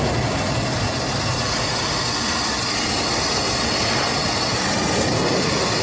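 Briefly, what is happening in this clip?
Steady rumble and hiss of engine and rushing air inside a fighter jet's cockpit during hard manoeuvring.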